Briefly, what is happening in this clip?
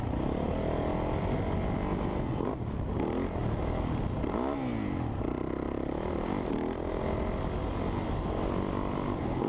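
2010 Yamaha YZ450F four-stroke single-cylinder engine in a three-wheeler conversion, revving up and down as it is ridden hard, its pitch repeatedly rising under throttle and falling away when the throttle is rolled off.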